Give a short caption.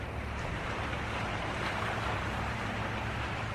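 Patrol ship passing at speed: a steady low engine drone under the rush of its bow wave and wake, with some wind on the microphone. It eases a little as the ship moves past.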